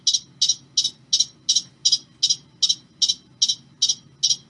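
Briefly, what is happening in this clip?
American pika calling.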